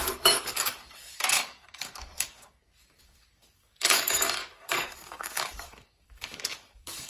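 Small metal kit parts and a hose clamp clinking and clattering, with plastic parts bags rustling as they are handled, in irregular short bursts with a brief pause about two and a half seconds in.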